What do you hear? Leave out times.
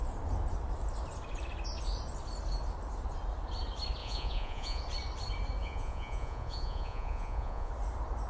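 Outdoor ambience: birds chirping and calling on and off over a steady low background rumble.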